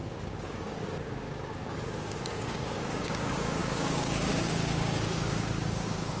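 A vehicle passing by on the road, its engine and tyre noise swelling to a peak about four to five seconds in and then fading. A brief click near the end.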